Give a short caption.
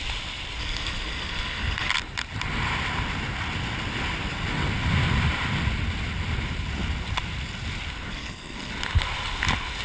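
Choppy water splashing and rushing against a kitesurfer's board right at the microphone, with wind buffeting it. Several sharp splashes or knocks break through.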